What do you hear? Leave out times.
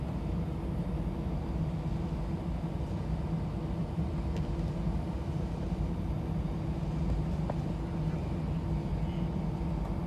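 Cabin noise of an Airbus A319 taxiing: the steady hum of its CFM56 engines at idle over a continuous low rumble.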